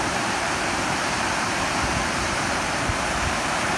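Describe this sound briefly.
Steady rush of river water pouring over a low weir into churning whitewater.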